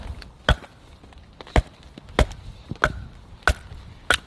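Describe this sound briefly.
A heavy survival knife chopping and splitting wood: a series of sharp, separate knocks at an uneven pace.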